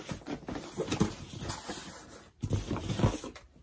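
Rustling and soft irregular knocks of books and packing being handled in a cardboard shipping box while it is searched through.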